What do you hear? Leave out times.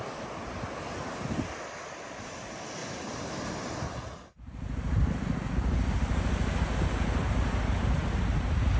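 Surf and wind on the microphone.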